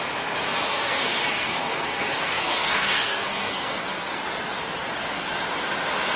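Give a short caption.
Jet airliner engines running, a loud rushing noise that swells and eases a few times.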